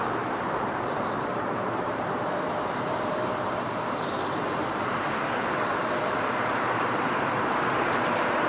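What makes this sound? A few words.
vehicle noise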